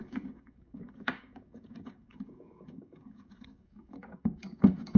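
Small plastic clicks and knocks as a stuck W5W parking-light bulb socket is twisted and worked in the back of a plastic headlight housing, with a cluster of sharper knocks about five seconds in.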